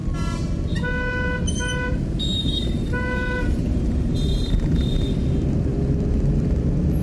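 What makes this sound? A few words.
car horn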